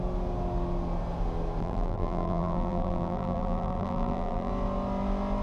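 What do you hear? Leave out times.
Race car engine running hard, its pitch climbing under load and dropping abruptly at each gear change, several times over, with one stretch where it falls away as if lifting off and shifting down.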